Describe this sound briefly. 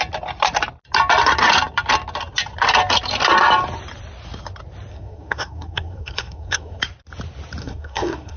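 Empty aluminium soda cans handled by hand: scattered light clicks and taps of thin can metal.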